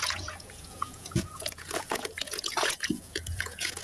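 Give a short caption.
Wet sand-cement chunks crumbled and squeezed by hand over a basin of water, the grit crunching and pattering into the water with trickles and splashes.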